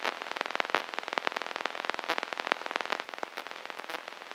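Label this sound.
radio static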